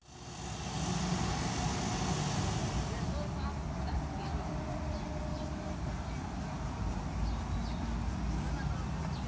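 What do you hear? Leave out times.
Steady outdoor background noise with a hum of distant traffic and faint voices.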